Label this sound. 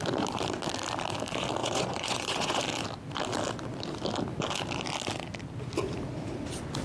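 plastic bag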